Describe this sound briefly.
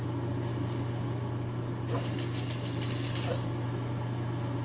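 Battery-powered Gillette five-blade razor buzzing steadily from its vibration motor as it is drawn over stubble.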